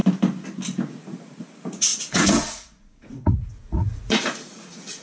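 Wooden trim being handled and knocked against a wall panel, with light taps early on. A little over one and a half seconds in come two loud, sharp snaps, followed by a few low thuds.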